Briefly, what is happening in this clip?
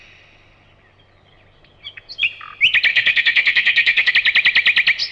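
Common nightingale singing: about seven separate phrases of rapid repeated notes and trills, with short pauses between them.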